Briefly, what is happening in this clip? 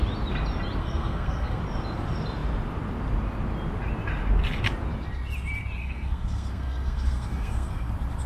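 Small forest birds chirping in scattered short calls over a steady low outdoor rumble.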